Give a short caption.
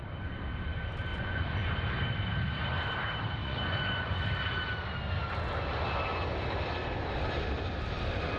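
Boeing 757 airliner on landing approach.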